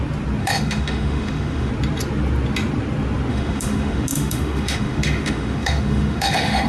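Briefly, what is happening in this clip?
Scattered metal clicks and two brief scrapes from a ratchet with a swivel socket being worked into place on a 3/16 Allen bolt, over a steady low hum.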